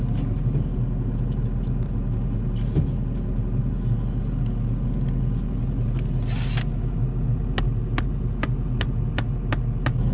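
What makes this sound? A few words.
reciprocating saw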